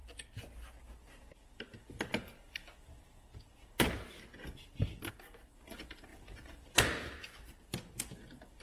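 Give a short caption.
Plastic interior trim of a VW Golf Mk7 being pried off and handled: irregular clicks, snaps and knocks as retaining clips release and panels are moved.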